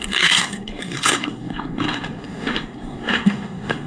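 Crunchy lime-flavoured tortilla chip, loaded with meat, salsa and sour cream, being bitten: two loud crunches in the first second and a half, then softer crunching as it is chewed.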